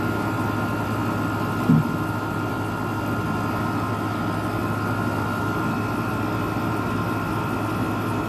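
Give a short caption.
GE window air conditioner running.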